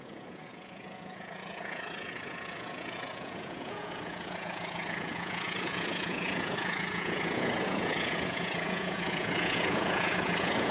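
Battery-powered toy train running along plastic track: a steady motor hum that grows louder as the train approaches.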